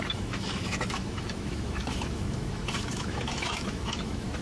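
Chewing a mouthful of a crispy chicken sandwich, with scattered small clicks and crinkles from the wrapper and cardboard box, over a steady low hum in the car cabin.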